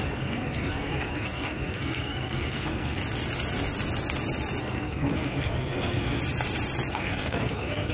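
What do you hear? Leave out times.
Folded tortilla fajita frying in a nonstick pan, sizzling gently with a steady soft hiss and faint crackle.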